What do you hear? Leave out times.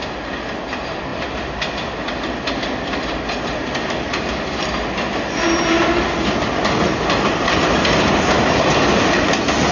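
R46 subway train arriving on an elevated line, its wheels clacking over the rail joints.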